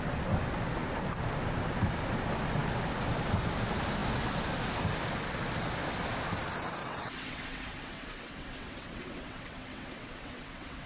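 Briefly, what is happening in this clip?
Steady rain falling on a city street, with car tyres hissing on the wet pavement and engines passing.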